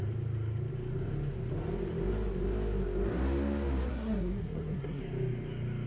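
Polaris RZR side-by-side engine running while driving a rough dirt trail. About halfway through it revs up and then back down.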